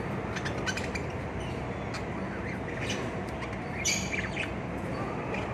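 Small caged parrots, cockatiels and budgerigars, chirping in short, scattered calls, with a louder cluster of calls a little after three and a half seconds in.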